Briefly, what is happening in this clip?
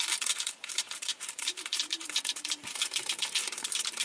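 Lipstick tubes clicking and tapping against one another and against the plastic slots of a grid organizer as they are picked up and set down.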